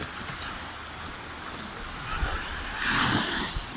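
Gentle surf on the Baltic shore, a steady wash of small waves with low wind rumble on the microphone, and a louder rush of water or wind about three seconds in.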